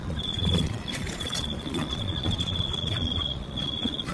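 A cricket trilling faintly at one steady high pitch, in runs of a second or so broken by short gaps.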